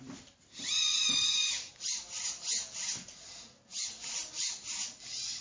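Servo motors of a small kit-built humanoid robot whining as it moves its arms. A rising whine comes about half a second in, then three runs of short whirs, about three a second.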